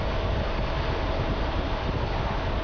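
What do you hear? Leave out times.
Honda ADV 350 scooter's single-cylinder engine running at a steady cruise, under heavy wind buffeting on the microphone and road noise, with a faint steady tone throughout.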